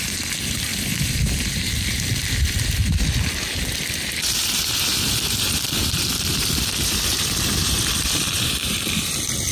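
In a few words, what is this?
frying food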